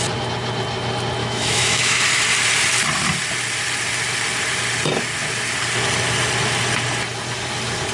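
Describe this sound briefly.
Stir-frying fish cake strips in a square nonstick pan: wooden chopsticks click and scrape against the pan over a steady hum.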